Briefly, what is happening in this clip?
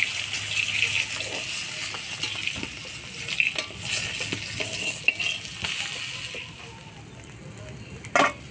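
China puti fish sizzling as they fry in hot oil in a wok, with a few sharp clinks of a metal spatula against the pan.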